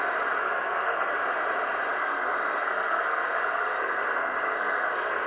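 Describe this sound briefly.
Steady static hiss with no change in level and no separate events.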